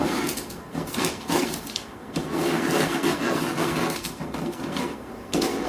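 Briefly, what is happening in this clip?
A painting tool rubbing and scrubbing against a painted wall in repeated strokes.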